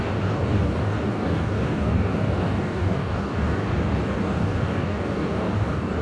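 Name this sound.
train carriage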